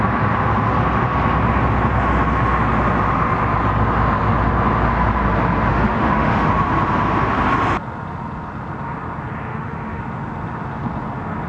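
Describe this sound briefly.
Steady hum of vehicle engines idling at the roadside and road traffic.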